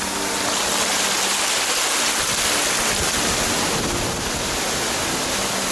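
Sea surf washing onto a sandy beach: a steady rush of waves that swells to its loudest about a half to two and a half seconds in.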